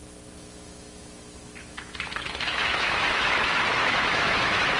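Audience applause that breaks out about two seconds in and swells to a steady clatter, over the low hum and hiss of an old film soundtrack.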